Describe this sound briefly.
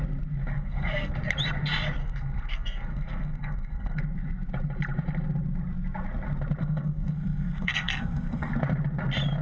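Wind buffeting the microphone and the sea rushing and splashing along the hull of a sailing yacht heeled over in rough water, with spray slapping in irregular bursts.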